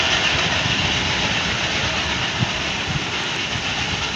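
NSW 59 class steam locomotive 5917 and its train pulling away and receding: a steady rushing noise that slowly fades.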